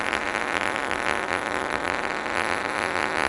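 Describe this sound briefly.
A pattern-welded (Damascus) steel ring spinning on a wooden tabletop, a continuous metallic rattle and whir.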